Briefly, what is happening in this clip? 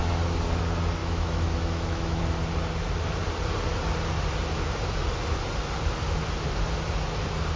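Water pouring over a low dam spillway and crashing onto rocks below: a steady, even rush of white water.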